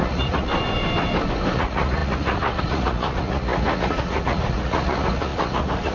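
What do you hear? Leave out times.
Steam train running at speed, heard from a carriage window: the locomotive's chuffing and the carriages' wheels clattering over the rail joints make a steady, fast, even rhythm.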